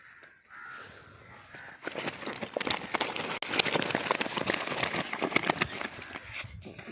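Dense crinkling and rustling from a nylon mesh fish bag and woven plastic sack being handled close to the microphone, starting about one and a half seconds in and thinning out near the end.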